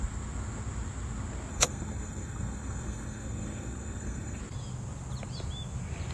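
Steady high-pitched drone of insects, with one sharp click about two seconds in. Near the end come a few short bird chirps.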